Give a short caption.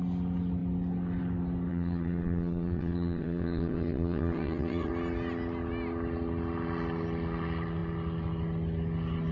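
A steady drone from an engine running at a constant idle, its pitch holding almost level throughout. Faint distant shouts carry over it.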